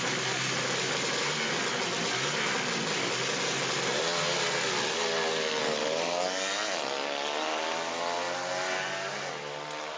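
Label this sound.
motorcycle engine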